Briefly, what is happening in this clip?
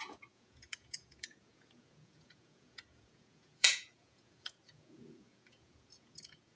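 Small plastic parts of a toy train engine clicking and tapping as they are handled and taken apart, with a screwdriver working on the chassis. Scattered sharp clicks.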